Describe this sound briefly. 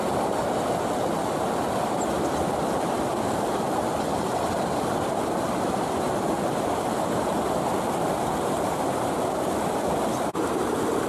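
Steady rushing outdoor noise with no distinct events.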